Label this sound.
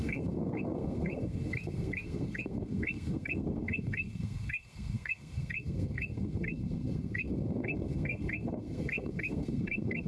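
bulbul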